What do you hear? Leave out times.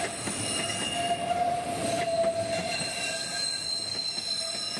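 Freight train wagons rolling past close by on a curve: a steady rumble and clatter of wheels on rail, with steel wheels squealing against the rails in several high, steady tones that swell and fade throughout.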